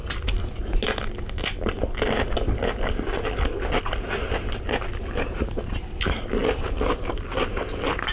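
Close-miked biting and chewing of a raw cucumber dipped in sauce: many sharp, crisp crunches scattered throughout.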